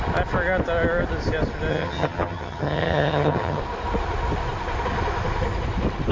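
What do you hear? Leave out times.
Wind rushing and buffeting over the microphone on a Juiced Hyperscrambler 2 e-bike riding at a steady 20 mph, with a steady thin whine from the drive running underneath.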